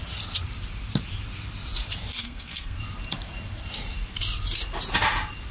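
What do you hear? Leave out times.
Kitchen knife cutting the cores out of raw apple quarters: short, crisp crunching and scraping cuts that come in clusters, with the odd click of the blade on a plastic cutting board.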